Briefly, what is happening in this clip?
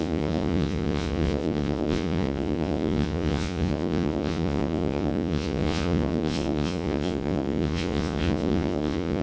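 Freight train of loaded-style JNA box wagons rolling steadily past with a continuous rumble and the clickety-clack of wheels over the rail joints.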